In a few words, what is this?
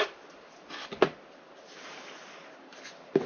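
coffee maker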